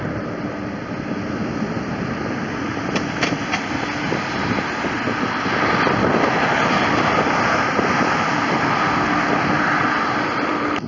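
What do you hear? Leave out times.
Twin-engine jet airliner climbing away after takeoff.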